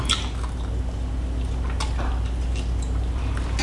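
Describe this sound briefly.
A person eating a bowl of bone-in squirrel stew: a spoon clinking against a ceramic bowl and chewing on meat, heard as scattered short clicks and smacks over a steady low hum.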